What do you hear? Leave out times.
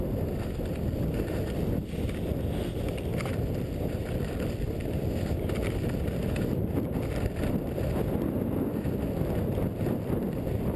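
Steady wind rumble buffeting a chest-mounted GoPro's microphone as the skier moves downhill, with skis hissing and scraping over packed snow in patches through the turns.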